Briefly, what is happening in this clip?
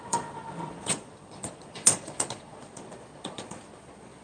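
Close-miked eating sounds: scattered clicks, crunches and lip smacks of someone chewing fried dried fish and rice eaten by hand.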